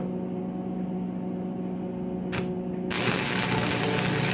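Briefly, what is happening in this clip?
Stick welding with 6011 rods on an AC stick welder at 90 amps, tacking rusty steel pipe. Two short clicks of the rod being struck come early.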